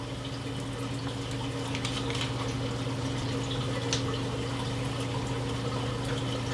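Reef aquarium sump running: water trickling and splashing steadily over a constant low pump hum, with a faint click about three and a half seconds in.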